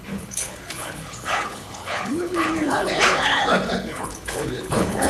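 A dog whining: one whine that rises, holds and falls about two seconds in, then higher whining a second later.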